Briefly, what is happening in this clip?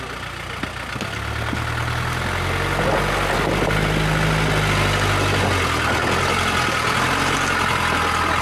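Military Mercedes-Benz G-Wagen utility vehicle driving slowly onto a floating pontoon bridge.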